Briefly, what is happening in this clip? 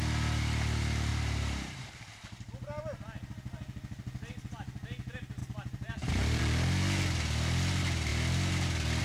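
Quad bike (ATV) engine held at high revs while its wheels spin in deep mud, the machine bogged down.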